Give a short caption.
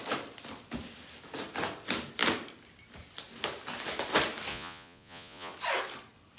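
A tape-wrapped cardboard shipping box being cut and ripped open by hand with a small blade.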